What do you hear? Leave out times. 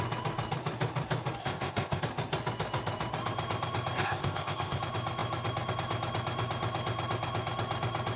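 CNY E900 portable computerized embroidery machine stitching a test design: a rapid, steady needle clatter with a high whine over it that dips briefly a few times.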